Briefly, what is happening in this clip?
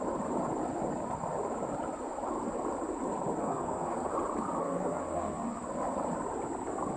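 Shallow rocky stream running over stones and small riffles, a steady burbling rush of water. A thin, steady high-pitched hum runs underneath.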